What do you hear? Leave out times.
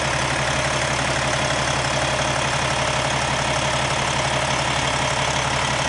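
Cummins diesel engine of a Kenworth T680 semi truck idling steadily, heard close up in the open engine bay.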